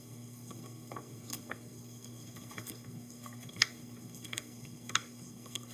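Chef's knife cutting carrots on a wooden cutting board: irregular crunching cuts and knocks of the blade on the board, two sharper knocks about four and five seconds in, over a faint steady hum.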